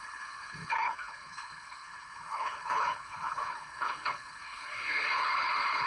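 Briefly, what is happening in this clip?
Zimo sound decoder in a Bachmann 56xx model steam tank engine playing steam sounds through its speaker.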